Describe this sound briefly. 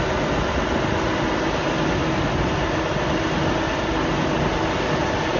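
Steady, distant jet-engine noise from a Boeing 747 Dreamlifter's four turbofan engines running on the runway ahead of its takeoff roll, with a faint steady hum in it.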